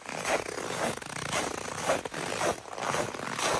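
Footsteps crunching on packed snow, about two steps a second.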